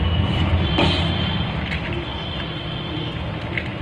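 Steel ladle stirring and scooping in a steel pot of pasta cooking water, with one sharp clink of the ladle against the pot about a second in, over a steady low rumble.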